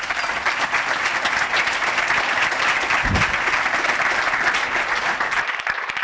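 Lecture audience applauding to welcome a speaker. The clapping starts at once, holds steady, and dies away over the last second or so.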